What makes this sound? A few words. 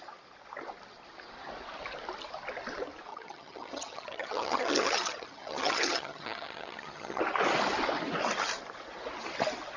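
waves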